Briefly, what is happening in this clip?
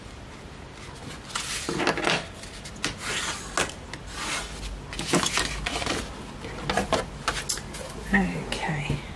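Heavy 300 GSM cardstock being folded in half along a scored line and creased flat with a plastic bone folder: stiff paper rustling and rubbing, with several sharp taps and clicks against a plastic scoring board.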